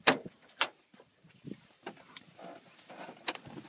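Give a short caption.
Cessna 172 cabin door and cockpit being handled as someone climbs in: a series of sharp clicks and knocks.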